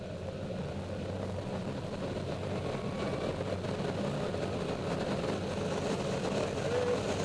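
Airflow rushing over the canopy and fuselage of an ASK21 glider, heard from inside the cockpit, growing steadily louder as the glider dives and gathers speed for a stall turn.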